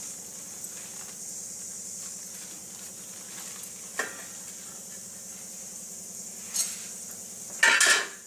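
Steady hiss from a gas burner heating oil in an aluminium kadhai, over a low hum. A light click comes about three and a half seconds in and another at seven, then a louder short clatter about seven and a half seconds in.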